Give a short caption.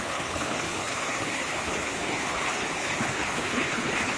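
A shallow rocky stream rushing and splashing over stones, roots and a small cascade.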